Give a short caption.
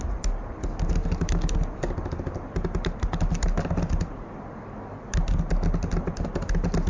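Typing on a computer keyboard.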